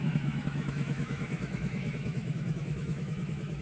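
Isuzu 6BG1 six-cylinder diesel engine of a Sakai TS206 pneumatic tyred roller idling steadily, with a fast even pulse.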